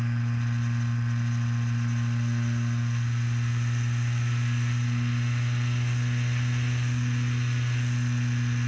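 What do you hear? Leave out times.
Electric motor and propeller of an Art-Tech Wingtiger RC trainer plane, heard close up from a camera on the wing. The plane is in flight, and the drone holds a steady pitch with only slight wavering.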